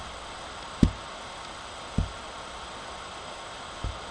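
Four soft, low clicks a second or two apart over a steady faint hiss: presses on the lecturer's computer mouse or keyboard as she advances the presentation slide's lines one by one.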